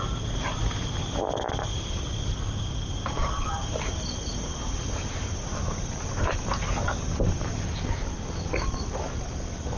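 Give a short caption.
Steady high trilling of insects in a tropical garden, with small repeated chirps from frogs or birds.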